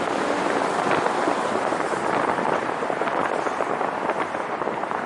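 Steady road and wind noise from a moving car, with a constant crackle of wind buffeting the camera's microphone.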